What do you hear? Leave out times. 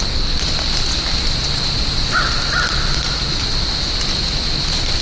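Crows cawing faintly.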